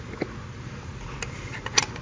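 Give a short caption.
Metal tool clinks and taps as a socket on an angle-torque gauge is handled and fitted onto a cylinder head bolt.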